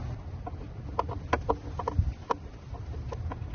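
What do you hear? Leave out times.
Small clicks and taps of e-bike wiring connectors being handled, with a bird's short pitched calls coming in runs several times.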